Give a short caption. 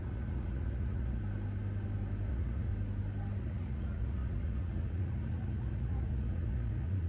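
Open-front refrigerated display chiller running: a steady low hum with a faint airy hiss from its fans.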